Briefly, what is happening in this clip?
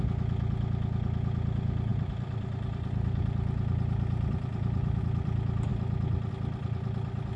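Kubota compact tractor's diesel engine running steadily at low speed.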